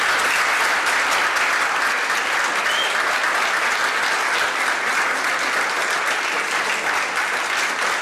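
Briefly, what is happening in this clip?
Audience applause at a curtain call.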